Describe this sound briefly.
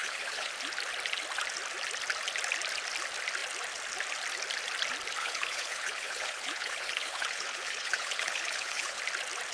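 Aquarium bubbles: a steady, unbroken bubbling of water with many tiny pops.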